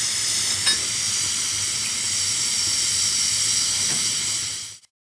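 Steam hissing steadily from a narrow-gauge steam locomotive at close range, with one sharp click about half a second in. The sound stops abruptly near the end.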